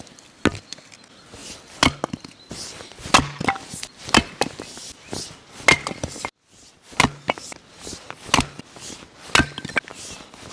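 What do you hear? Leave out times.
Axe splitting firewood on a wooden chopping block.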